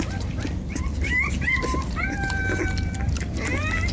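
Nursing puppies whimpering: a few short squeaks, then a longer held whine about two seconds in, then rising squeals near the end.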